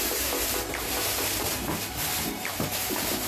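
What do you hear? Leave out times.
Thin plastic wrapping rustling and crinkling as it is handled and pulled off a packaged pedalboard, with a few sharp crackles.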